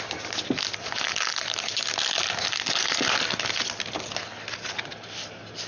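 Crinkling and tearing of an Allen & Ginter trading-card pack wrapper as it is opened by hand, densest for about two seconds near the start, then softer rustling as the cards are handled.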